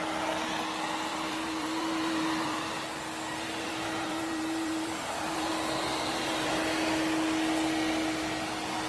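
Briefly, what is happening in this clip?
Nilfisk CFM S2B industrial wet/dry vacuum running, its floor nozzle drawn across a concrete floor with a steady rushing suction. A low steady hum under it cuts in and out several times.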